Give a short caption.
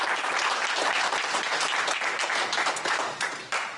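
Audience applauding.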